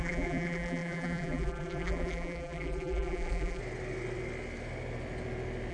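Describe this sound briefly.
2010 Bryant Preferred 4-ton central air conditioner's outdoor unit running: a steady hum of the compressor and condenser fan.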